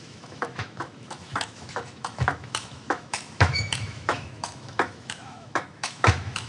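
Table tennis rally: the ball clicking sharply off bats and table several times a second, starting about half a second in, with a few low thumps and short squeaks from the players' footwork.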